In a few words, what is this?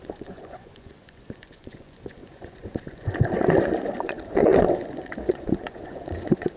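water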